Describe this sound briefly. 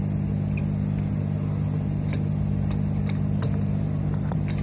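A steady low hum.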